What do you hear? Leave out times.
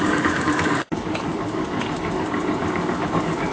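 Small homemade single-cylinder oscillating (wobbler) steam engine running steadily on steam from its boiler, with a fast, even beat.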